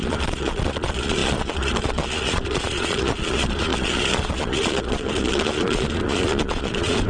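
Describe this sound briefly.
Loud, steady wind rush buffeting a bike-mounted camera's microphone at about 60 km/h, with the hiss of road-bike tyres on a rain-soaked road.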